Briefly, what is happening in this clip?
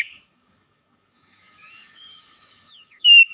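Oriental magpie-robin singing.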